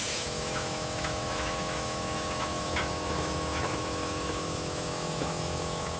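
Tank sprayer's wand nozzle spraying a fine mist of liquid fertilizer onto tree leaves: a steady hiss, with a steady hum underneath.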